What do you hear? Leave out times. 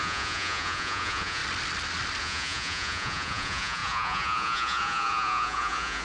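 Formula 270 racing kart's Honda GX270 four-stroke engine running hard on track, under a heavy rush of wind on the onboard microphone.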